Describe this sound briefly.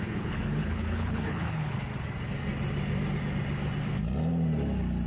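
Off-road 4x4 engine running continuously under load, its pitch repeatedly climbing and dropping back as it is revved and eased off.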